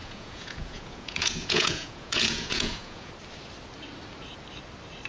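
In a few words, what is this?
rifle trigger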